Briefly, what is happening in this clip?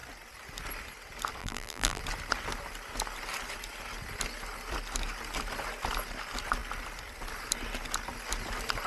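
Mountain bike ridden over rough ground, wind buffeting the microphone with a low rumble, and frequent clicks and rattles from the bike over the bumps.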